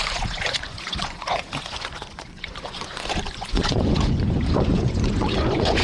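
Water sloshing and splashing with scattered small clicks; about four seconds in, a loud low rumble on the microphone sets in and holds.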